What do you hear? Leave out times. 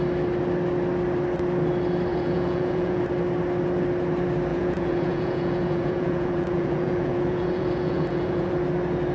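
A 521 series electric train standing at the platform with its onboard equipment running: a steady hum with a constant mid-pitched whine that does not change.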